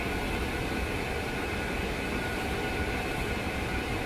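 Pneumatic air scribe running steadily at low air pressure as its tip works the hard rock matrix off an ammonoid fossil: an even hiss and buzz with no breaks.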